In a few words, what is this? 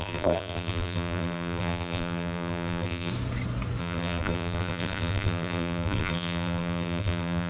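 mouse parts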